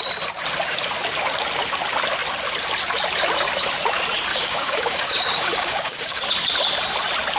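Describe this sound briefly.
Steady rush of a stream flowing over stones, with several short spells of high chirping and trills over it.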